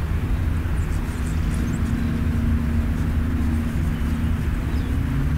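Outdoor background: a steady low rumble with a faint distant engine hum that rises in pitch near the end, and a few faint high chirps.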